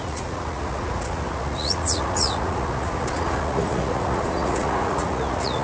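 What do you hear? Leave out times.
Rufous-collared sparrows calling back and forth: scattered short high chips and pairs of brief downward-slurred whistles.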